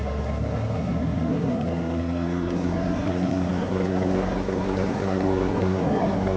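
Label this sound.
aircraft engine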